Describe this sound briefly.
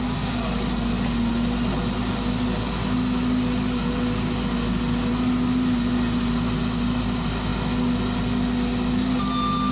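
Volvo EC210D crawler excavator's diesel engine running steadily with a constant low hum while the boom and bucket work.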